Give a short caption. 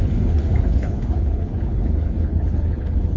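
Inside an ADL Enviro400H hybrid double-decker bus under way.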